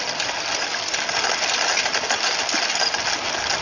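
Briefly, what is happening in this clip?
Bicycle riding along an asphalt path: a steady rushing noise full of small rattling clicks.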